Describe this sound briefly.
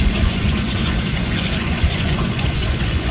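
Steady high-pitched chorus of night insects, with a low rumbling noise beneath it.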